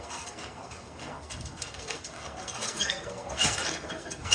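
Trampoline springs squeaking and creaking under a bouncing child: faint at first, then a quicker run of sharp squeaks from about two and a half seconds in as the bouncing picks up.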